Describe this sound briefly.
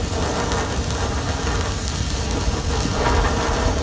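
A large white flare of potassium nitrate, sulfur and flake aluminium composition burning with a steady sizzling hiss.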